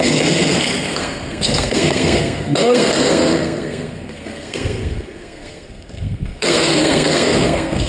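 Footsteps and gear rustle of a player moving fast over a debris-covered concrete floor, coming in several rough bursts of noise, with a brief voice about two and a half seconds in.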